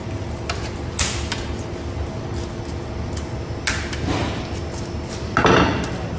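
A knife cutting raw chicken on a cutting board, with a few sharp clicks and knocks of the blade and a louder metal clatter against a stainless steel tray about five and a half seconds in. A steady low hum runs underneath.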